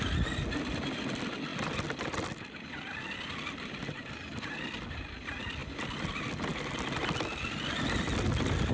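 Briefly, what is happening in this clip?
Whine of the ARRMA Granite Voltage RC monster truck's 20T brushed electric motor and gears, gliding up and down in pitch with the throttle, over a heavy low rumble of the tyres on rough concrete, heard from a camera riding on the truck.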